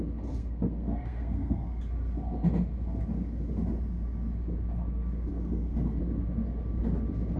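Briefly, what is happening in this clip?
Tobu 60000 series electric train running, heard from inside the front car: steady running noise with a faint steady whine and irregular clicks and knocks from the wheels on the track.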